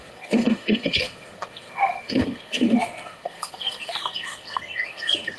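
Chickens clucking: a few short, loud clucks in the first three seconds, then a run of fainter, quick, high calls.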